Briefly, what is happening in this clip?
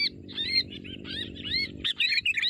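Sooty-headed bulbul (Pycnonotus aurigaster) screaming in distress while held in the hand.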